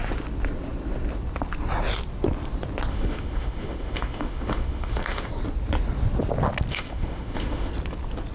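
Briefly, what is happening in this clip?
Close-miked eating sounds: biting and chewing a flaky egg tart, with crinkling and rustling of a paper pastry liner being peeled off a snow-skin mochi.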